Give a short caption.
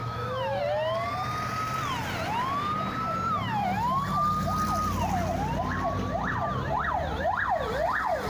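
Fire engine siren.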